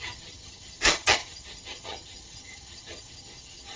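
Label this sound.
clicks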